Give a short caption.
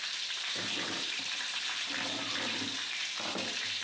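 Oil sizzling steadily in a wok as chopped tomatoes, shallots and chillies fry.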